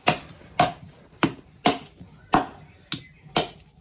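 Large knife chopping chicken meat and bone on a wooden chopping block: sharp, evenly paced chops about two a second, seven strikes, one of them lighter.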